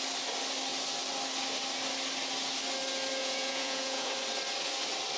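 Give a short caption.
Steady machine noise of a row of CNC machining centres running on a shop floor: a loud, even hiss with a few steady hums and whines that drop in and out.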